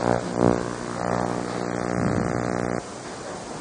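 A steady buzzing hum with many even overtones, unchanging in loudness, that cuts off abruptly about three seconds in.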